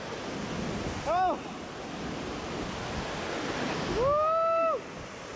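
Waterfall pouring into a pool: a steady rush of falling water. A person's voice rises over it twice, with a short call about a second in and a longer held call about three and a half seconds in.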